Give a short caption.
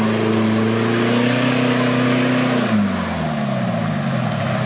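Off-road vehicle's engine revving.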